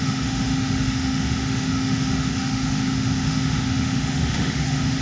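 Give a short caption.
Steady humming drone from a running machine or fan, with a few scattered light metallic clicks as a socket ratchet tightens the float-bowl nut on a lawn mower carburetor.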